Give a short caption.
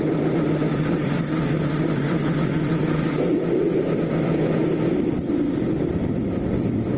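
Blade 350 QX quadcopter's four brushless motors and propellers humming in flight, a steady pitched drone that shifts pitch a few times as the throttle changes.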